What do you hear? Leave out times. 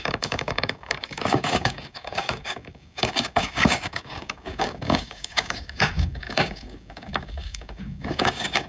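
Clear plastic blister packaging and its card backing handled and pried open by hand.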